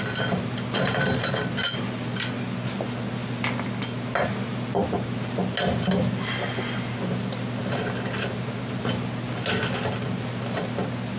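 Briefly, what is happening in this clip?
Lug wrench clinking and scraping on a car's lug nuts as they are turned off the wheel by hand. It comes in irregular clusters of sharp metallic clicks over a steady low hum.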